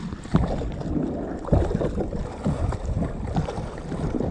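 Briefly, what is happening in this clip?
Water sloshing and splashing around a capsized windsurf rig lying in the water, with wind buffeting the microphone and irregular small knocks and splashes.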